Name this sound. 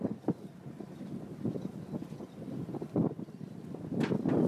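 wind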